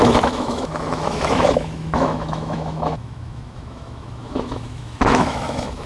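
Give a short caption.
Mountain bike riding past close by on a dirt trail.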